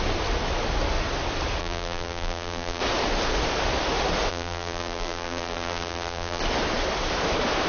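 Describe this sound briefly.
Sea waves washing up on a beach: a continuous rush of surf that swells now and then as a wave comes in.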